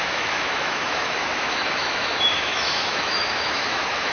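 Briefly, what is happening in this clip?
Steady outdoor background hiss in woodland, with a few faint, thin high-pitched calls.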